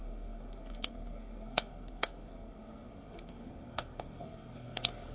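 The magnets of magnetic reading glasses clicking together as the two halves are repeatedly joined and pulled apart to test the newly glued magnet. There are several sharp, irregularly spaced clicks, some in quick pairs.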